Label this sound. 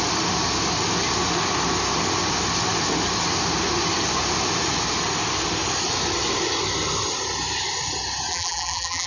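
corn sheller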